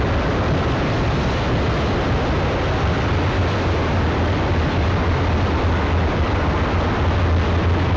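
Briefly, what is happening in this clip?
Double-stack container train rolling past downgrade: a loud, steady rumble and rush of steel wheels on rail from the passing well cars.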